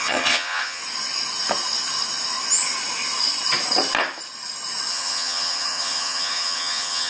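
Small metal multitool and glass beer bottle being handled on a desk: a pair of sharp clicks about half a second in and a louder knock about four seconds in, over a steady hiss.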